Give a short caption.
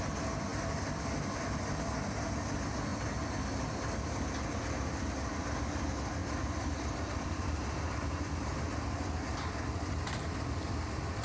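GEU-40 diesel-electric locomotive's engine idling at a standstill: a steady deep rumble with faint steady tones above it.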